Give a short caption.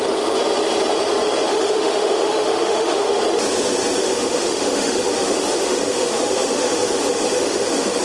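Jet engines of NASA's Shuttle Training Aircraft, a modified Gulfstream II, running: a steady turbine roar with a thin high whine.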